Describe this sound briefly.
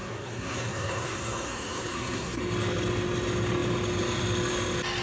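Wood lathe and drill press working the wooden barrel of a duck call.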